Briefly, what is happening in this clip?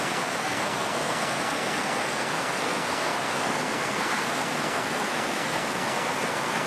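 Mountain river cascading over rock ledges into pools: a steady, loud rush of falling water.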